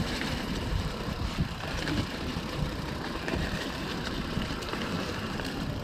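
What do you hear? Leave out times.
Mountain bike rolling down a dry dirt single track: tyres crunching over dirt and loose stones, with scattered rattles and clicks from the bike, over a steady rumble of wind on the microphone.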